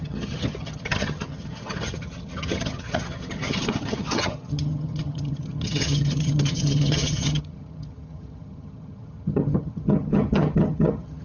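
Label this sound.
oil filter box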